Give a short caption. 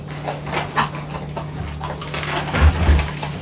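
Weimaraner puppy eating greedily.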